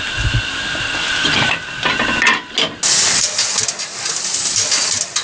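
Steam locomotive standing with steam hissing, with a couple of sharp metal clanks about two and a half seconds in. From about three seconds a stronger, brighter hiss sets in as steam vents from the cylinder drain cocks beside the driving wheels.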